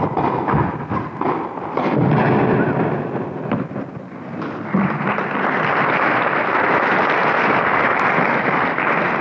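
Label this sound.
applause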